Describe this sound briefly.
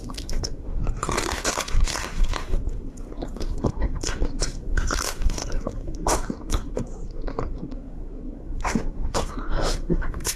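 Close-up eating of a cooked crab: irregular crunching and cracking as the shell and legs are bitten, mixed with wet chewing.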